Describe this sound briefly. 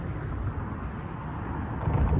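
Road traffic passing over the crossing with wind buffeting the microphone.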